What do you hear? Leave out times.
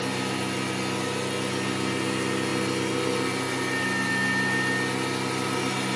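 Metabo DH330 thickness planer, fitted with a Sheartak 40-cutter carbide spiral cutterhead, running while planing an oak board.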